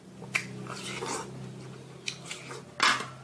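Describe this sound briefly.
A person eating watermelon close to the microphone: crisp crunching bites into the rind and wet chewing.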